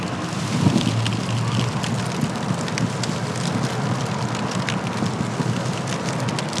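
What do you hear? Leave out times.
Steady crackling hiss: an even noise dotted with many small irregular crackles.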